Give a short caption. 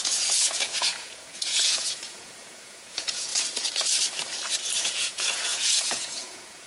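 Thick patterned paper envelopes rustling and sliding against each other as they are leafed through by hand: a series of soft, short swishes with a few light taps.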